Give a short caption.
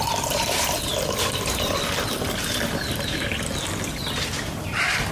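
Birds chirping in the background.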